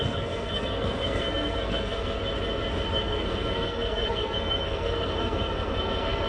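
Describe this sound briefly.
EMD Class 66 diesel locomotive approaching and passing close by, its two-stroke V12 engine drone growing steadily louder.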